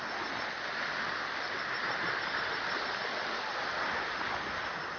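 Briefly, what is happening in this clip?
River rapids rushing over rock in a steady, even roar of water; the river is running high after rising.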